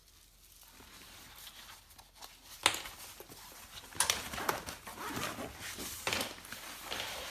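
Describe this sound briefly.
Nylon camera backpack being handled and unzipped: fabric rustling and rubbing, a zipper being drawn open, and a few sharp clicks of its straps and fittings.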